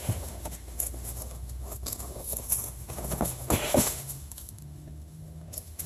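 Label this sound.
shrubbery rustling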